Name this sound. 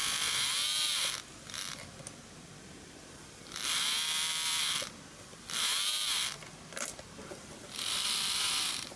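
model train motor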